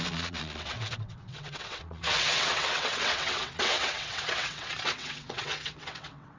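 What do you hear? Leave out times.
Aluminium foil being crumpled and peeled off heat-bent elm guitar binding strips.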